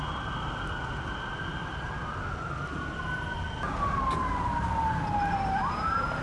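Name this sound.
police siren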